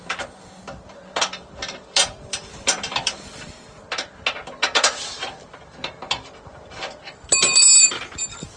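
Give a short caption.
Irregular metallic clicks and clinks of bolts being started by hand into a zinc-plated steel skid plate.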